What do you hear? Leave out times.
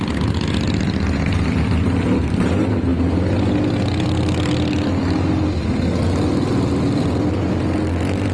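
A steady stream of motorcycles, many of them Harley-Davidson V-twins, with pickup trucks among them, driving past on the street.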